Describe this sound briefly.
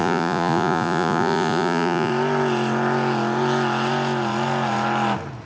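Lifted mud truck's engine running hard at high revs as it drives through the mud pit.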